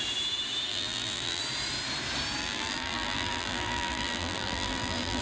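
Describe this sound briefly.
Jet airliner engines, the Boeing 757-236's twin Rolls-Royce RB211-535 turbofans, growing louder as the aircraft taxies closer.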